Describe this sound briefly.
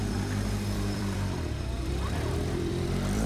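Off-road race buggy engines running and revving as the buggies roll slowly past.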